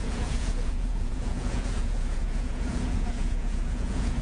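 Wind buffeting the microphone over the steady low hum of the Sakurajima ferry's engines and the rush of water churned white along the hull.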